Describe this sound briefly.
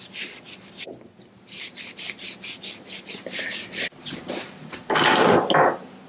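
Small cast-iron bench vise being reassembled by hand. Its steel screw, sliding handle and jaws knock and clink against each other and against a wooden bench.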